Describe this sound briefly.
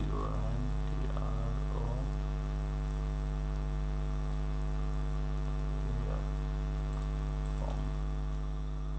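Steady electrical mains hum with a stack of overtones, picked up by the recording, loud and unchanging throughout.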